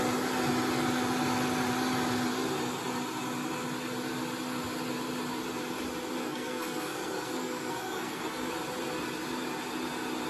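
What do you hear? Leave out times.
Countertop blender running steadily, puréeing a red pepper hollandaise sauce.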